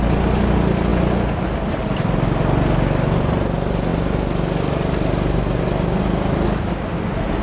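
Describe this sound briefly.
Go-kart's small engine running hard around a track, its pitch climbing and falling as the throttle is worked, heard from the driver's helmet.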